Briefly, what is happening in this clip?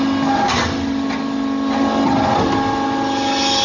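RUF hydraulic briquetting press running, pressing metal chips into briquettes.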